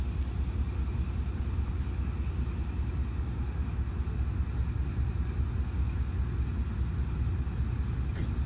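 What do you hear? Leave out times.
A low, steady diesel rumble.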